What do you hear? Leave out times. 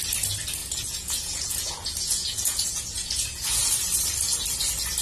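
Egg-coated potato fritters (perkedel) deep-frying in hot oil in a wok: a steady sizzle with fine crackling.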